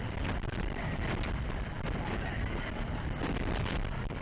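Wind rushing hard over the microphone together with the steady rumble of a suspended roller coaster train running along its steel track at speed.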